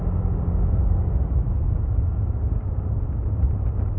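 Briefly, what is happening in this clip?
A vehicle on the move: a steady, heavy low rumble of engine and road noise.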